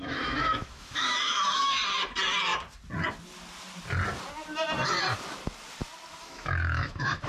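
Pigs calling out repeatedly. The longest and loudest call comes about a second in and lasts about two seconds, followed by several shorter calls.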